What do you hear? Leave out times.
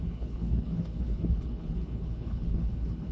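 Steady cabin rumble of a Boeing 737 airliner taxiing, its jet engines running at low power and heard from inside the passenger cabin, with a low hum and a few steady tones over it.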